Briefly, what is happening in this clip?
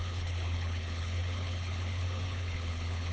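Vibrating concrete screed running as it is drawn across a freshly poured slab.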